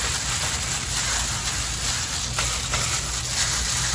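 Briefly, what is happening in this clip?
Hands in thin plastic gloves rubbing oily, seasoned raw chicken drumsticks in a glass dish: soft wet squishing and glove crinkling, over a steady low rumble.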